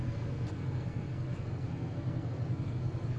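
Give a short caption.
Claas tractor's engine running steadily under load as it drives a PTO-powered hay chopper through the field, heard from inside the cab: a steady, even drone with the chopper's rumble underneath.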